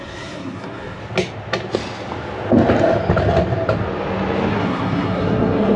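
Light clicks and rustling of a wiring harness and cables being pushed through a motorcycle's frame, growing louder about two and a half seconds in, when a steady low mechanical hum sets in underneath.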